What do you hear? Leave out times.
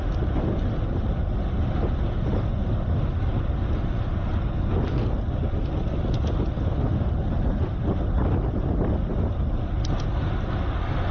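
Steady wind rushing over the microphone of a bicycle being ridden, with a few faint clicks.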